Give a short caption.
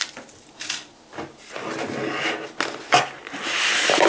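Cardboard retail packaging being handled and opened.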